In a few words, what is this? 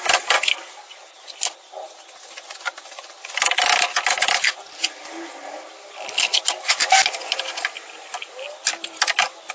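power tool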